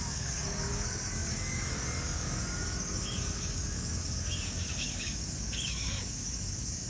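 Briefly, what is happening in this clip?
Outdoor ambience: a steady high chirring of insects.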